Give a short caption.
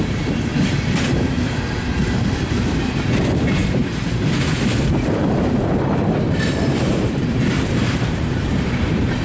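Freight train cars, covered steel-coil cars and gondolas, rolling past: a steady rumble of steel wheels on rail with clickety-clack over the rail joints and a few brief high wheel squeals.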